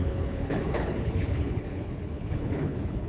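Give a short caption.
New York City subway train on the IRT Lexington Avenue line moving through the station, a steady rumble with clicks from the wheels over rail joints.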